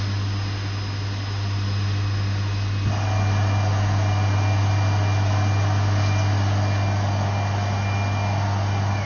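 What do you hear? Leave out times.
Screen-printing press's vacuum-bed motor running with a steady low hum and a high whine.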